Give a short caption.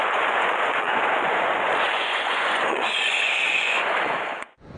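Sea water washing and splashing against shore rocks, a steady hiss.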